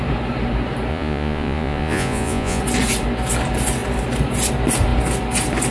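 Pastry brush stroking over the crust of a freshly baked loaf to glaze it: faint, soft brushing strokes in three short spells.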